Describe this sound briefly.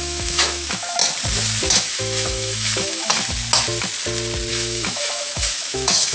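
Metal spatula scraping and clanking against a stainless steel wok as fried rice is stir-fried in butter, with the rice sizzling.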